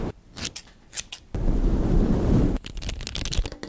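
A quick run of ASMR trigger sounds: fingers rubbing a furry microphone windscreen, a low scratchy rumble, broken up about a third of a second in by a few sharp, crisp clicks. The rubbing comes back briefly, then gives way near the end to a rapid run of small crisp clicks.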